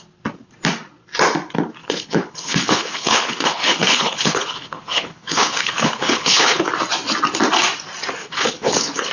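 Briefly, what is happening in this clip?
Cardboard FedEx Express envelope being torn open by hand: paperboard ripping and crinkling in fits and starts, with short pauses between pulls.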